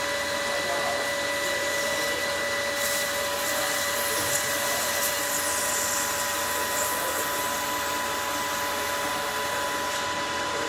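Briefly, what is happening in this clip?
Manual metal lathe running with a steady gear whine from its headstock.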